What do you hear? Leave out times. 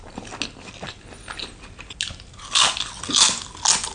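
Close-miked eating sounds: a person chewing a mouthful of food.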